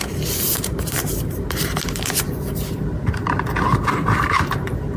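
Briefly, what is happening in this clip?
Trading cards being handled and slid into rigid plastic top loaders: scattered light clicks, taps and scrapes of card against plastic.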